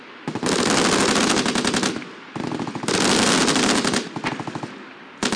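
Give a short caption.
Machine-gun fire in long automatic bursts.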